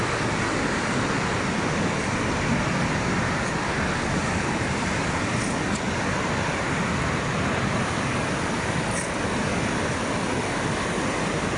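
Steady rush of a swollen, muddy mountain river in spate, a constant even roar of fast-flowing water.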